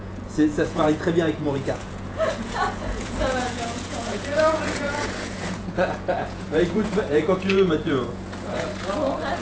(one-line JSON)
{"title": "Maintenon, France - Bakery", "date": "2016-12-24 16:40:00", "description": "Recording of a bakery just before Christmas.", "latitude": "48.59", "longitude": "1.58", "altitude": "103", "timezone": "GMT+1"}